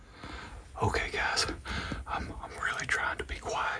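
A man whispering excitedly, starting about a second in.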